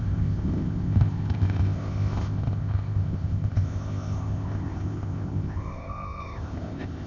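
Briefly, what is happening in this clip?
SHERP amphibious ATV's engine running steadily as it crawls through shallow muddy water.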